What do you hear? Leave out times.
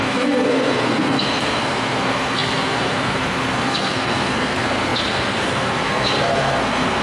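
Steady background hiss with a faint low hum and faint distant murmur.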